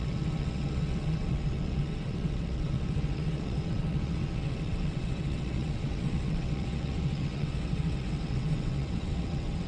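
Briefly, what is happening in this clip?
Helicopter in flight heard from inside the cabin: steady rotor and engine noise with a strong low hum and a few steady tones above it, unchanging throughout.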